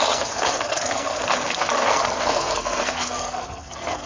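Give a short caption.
Plastic toy dump truck wheels rolling and rattling over sand and grit as the truck is towed along.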